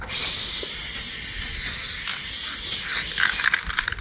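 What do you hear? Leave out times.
Aerosol spray paint can spraying onto a wall.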